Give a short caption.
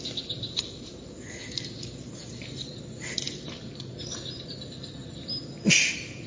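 Insects trilling steadily at a high pitch.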